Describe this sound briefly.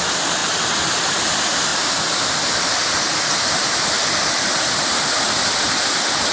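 Waterfall falling through a narrow rock gorge into a pool: a steady, even rush of water.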